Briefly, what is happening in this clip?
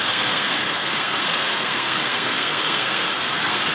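A steady, even hiss with no distinct events: no ball bounces, shoe squeaks, whistles or voices stand out.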